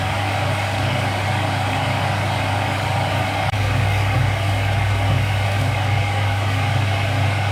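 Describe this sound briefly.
Commercial bakery dough mixer running steadily, its motor giving a constant low hum while the dough hook kneads a heavy batch of bread dough in a steel bowl.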